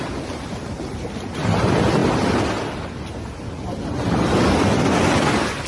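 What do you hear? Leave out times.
Small sea waves washing up a sandy shore.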